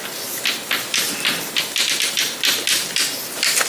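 Chalk writing on a blackboard: a run of sharp, irregular taps and clicks, about four a second, starting about half a second in.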